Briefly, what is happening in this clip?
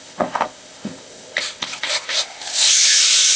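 A metal spoon scrapes and clinks in a ceramic bowl as a sauce is mixed.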